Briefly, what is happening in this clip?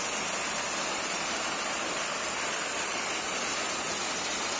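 Tractor-driven maize sheller running steadily: a loud, even rushing of the threshing drum and blower as shelled corn kernels stream from the outlet spout, with a steady high-pitched hiss over it and the tractor's engine underneath.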